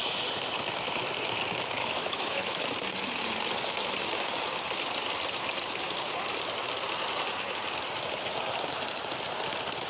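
Live steam model locomotive running past close by: a steady hiss of steam with an even, rapid clatter from the engine and wheels on the track.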